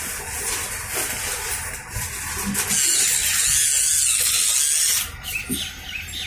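Wooden Theo Jansen walking mechanism running on carpet: its plywood legs and cranks rustle and knock as they step. A louder hissing rustle starts about two and a half seconds in and stops about two seconds later.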